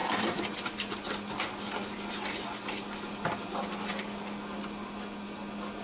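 Metal clank as the lid of a stainless-steel masala dabba spice tin is put back on, then a wooden spoon stirring tomato sauce in a pan, with a few soft knocks that die away about four seconds in. A steady low hum runs underneath.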